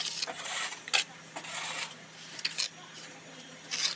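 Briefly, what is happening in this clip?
Steel trowel scraping and spreading wet cement mortar over brickwork in repeated, irregular strokes.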